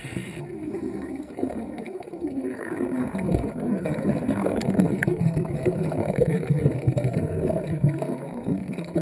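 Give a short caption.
Scuba regulator exhaust bubbles gurgling and rumbling, heard underwater.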